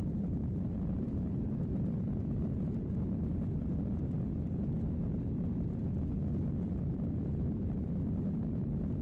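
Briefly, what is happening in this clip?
Jet airliner engine noise heard from inside the passenger cabin: a loud, steady low rumble with no break as the plane moves along the airport.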